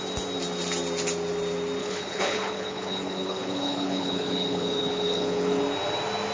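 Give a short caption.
Bissell CleanView upright vacuum running over carpet: a steady motor whine whose lower tones shift in pitch as it is pushed along.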